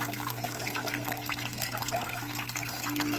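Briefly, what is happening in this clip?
Thin sheet of water trickling steadily over a Miller table, washing a scoop of black-sand gold concentrate across its flat surface, over a steady low hum.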